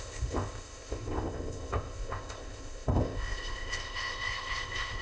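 A small frying pan of pine nuts and raisins knocking against a hob as it is handled and lifted, with a firmer knock about three seconds in. A steady high-pitched whine follows for the last couple of seconds.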